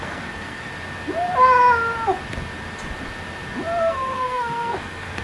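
A cat meowing three times in protest, each a long, drawn-out meow about a second long that slides slightly down in pitch, while it is held for its claws to be clipped.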